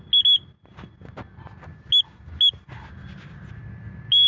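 Sharp, loud whistle blasts at one steady high pitch, used to call a flying pigeon down: a quick double blast, then two short single blasts half a second apart, then a long held blast near the end.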